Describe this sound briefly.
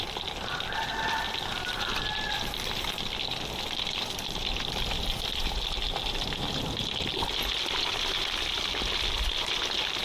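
Chicken pakoda pieces deep-frying in hot oil: a steady sizzle dense with fine crackles.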